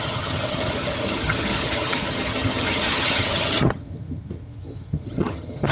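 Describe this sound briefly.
Sliced onions sizzling in hot oil in an iron karahi while being stirred with a metal slotted spatula.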